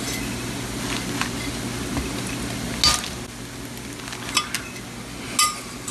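Metal clinks of a wrench and steel nuts on a cylinder head stud as a double-nutted stud is turned down: one sharp clink about a third of the way in, then a quick cluster of clinks near the end, over a faint steady low hum.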